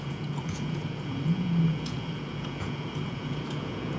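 Metal fork twirling and lifting spaghetti on a ceramic plate, with a few faint clinks, over a low hum that is loudest in the first half.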